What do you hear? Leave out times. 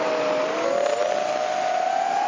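The brushless motors and 3-inch props of a toothpick FPV quadcopter whining in flight, several close tones together.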